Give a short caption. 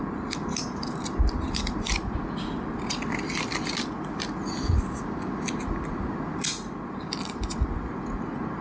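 Small paper picture cards handled and bent in a toddler's hands: a string of short crinkly rustles.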